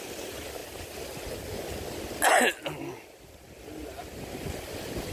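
Steady low wind noise on the microphone over open sea. About two seconds in, a person gives one short, loud cough.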